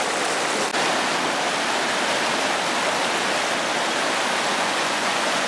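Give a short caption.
Fast stream rushing over rocks and small cascades in whitewater rapids, a steady, unbroken rush of water.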